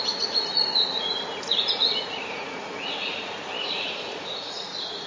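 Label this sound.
birds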